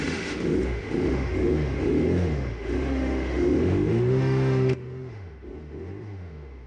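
Chinese 50cc four-stroke scooter engine (QMB139 type), freshly started after a stator replacement and top-end rebuild, blipped repeatedly on the throttle so the revs rise and fall, with one long high rev near the middle. About five seconds in, the level drops suddenly and smaller revs carry on more quietly.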